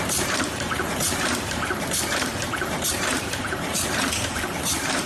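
Automatic double-ended wire crimping machine running: sharp clicks of its crimping and cutting strokes repeat about once a second, often two close together, over a steady machine hum.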